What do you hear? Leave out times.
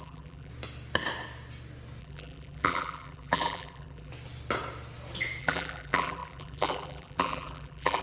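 Pickleball rally.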